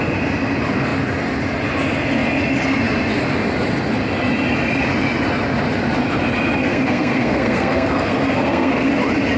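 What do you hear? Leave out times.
Cars of an intermodal freight train, double-stack container cars and trailer flats, rolling past at speed: a steady rumble of steel wheels on rail with clattering over the joints.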